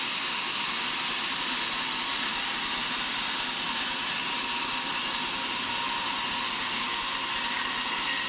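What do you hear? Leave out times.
Vertical band sawmill running and cutting lengthwise through a large log, a steady, even blade whine and saw hiss.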